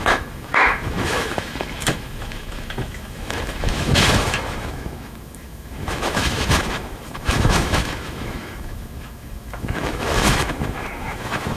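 Handling noise of a video camera being picked up and set lower: two sharp clicks about half a second apart near the start, the loudest sounds, then scattered light knocks and rustling of handling and movement.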